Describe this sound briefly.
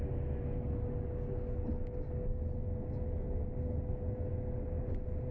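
Inside a moving trolleybus: the electric traction motor whines on one steady pitch over a low rumble from the road and running gear.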